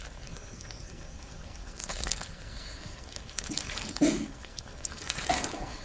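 Egg and mung dal curry bubbling in an iron kadai, stirred with a ladle that lifts and pours it back: a few soft splashes and sloshes over a faint simmer.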